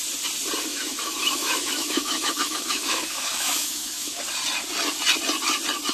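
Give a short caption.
Perforated metal ladle stirring a thick tomato and onion masala in a large metal pot, scraping and clattering over a frying sizzle.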